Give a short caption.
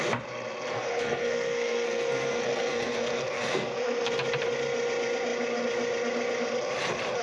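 Electric drain snake (drain auger) motor running steadily with a constant hum, working through a grease-clogged kitchen drain line.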